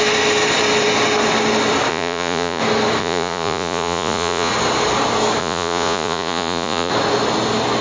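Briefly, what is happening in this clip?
Steady mechanical hum of a Kintetsu limited express train standing at the platform.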